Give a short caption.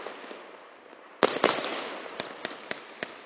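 Russian Fireworks P8380 'Golden Reserve' firework cake, a 272-shot battery of 0.6-, 1- and 1.25-inch tubes, firing.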